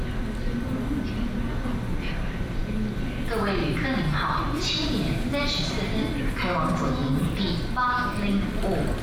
桃園高鐵站, Taiwan - In the station hall
In the station hall, Station Message Broadcast, trunk
Binaural recordings, Sony PCM D100+ Soundman OKM II